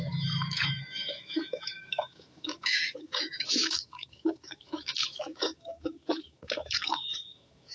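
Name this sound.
chewing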